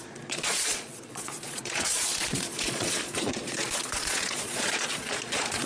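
Wrapping paper being torn off a gift box and crumpled by hand, with louder rips about half a second in and around two seconds in, then steady crinkling.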